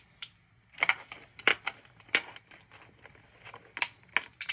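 Wax crayons clicking and tapping against one another as they are handled and gathered in the hands: a string of irregular sharp clicks.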